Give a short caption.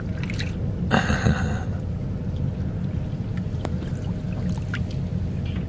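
Water splashing and trickling against a rocky shore as spawning Pacific herring churn in the shallows.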